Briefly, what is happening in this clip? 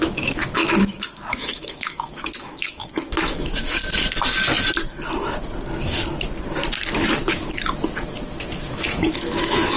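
Close-miked eating sounds: wet chewing and smacking of kimchi stew with pork back ribs and rice, with many short clicks and crackles throughout.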